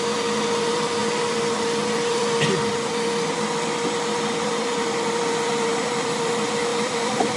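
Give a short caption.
Shop vacuum running steadily beside a small CNC milling machine as it cuts with a quarter-inch end mill. A steady whine sits over the vacuum's rush, and a lower hum switches on and off several times as the machine moves.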